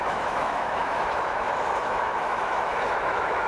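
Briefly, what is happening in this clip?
Container freight train behind an electric locomotive running past close by: a steady rolling rumble of wagon wheels on the rails, with faint high squealing tones from the wheels on the curve.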